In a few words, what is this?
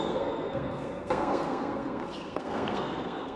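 tennis ball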